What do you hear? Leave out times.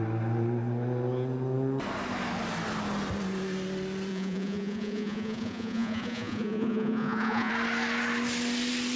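Race car engines at speed.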